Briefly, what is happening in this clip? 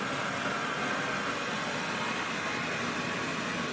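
Steam venting from an old steam engine's boiler with a loud, steady hiss as it comes up to pressure.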